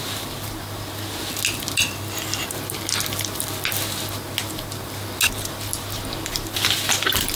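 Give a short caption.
Kitchen handling sounds as toppings and seasonings go into a stainless steel pot of rice: scattered light clinks and taps.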